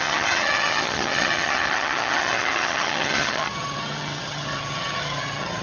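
Multi-tone telolet vehicle horn playing a stepping tune, note after note, over the loud noise of a diesel truck passing close. About two-thirds of the way through the loud noise drops away suddenly, and the horn notes go on over a lower engine hum that grows.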